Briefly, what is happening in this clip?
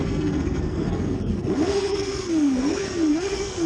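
A large group of motorcycles riding slowly together, heard from one of the bikes. Their engines run steadily.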